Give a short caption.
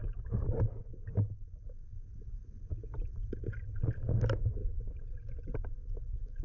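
Muffled underwater sound from a camera held beneath the surface: a low rumble of moving water, with many scattered sharp clicks and knocks.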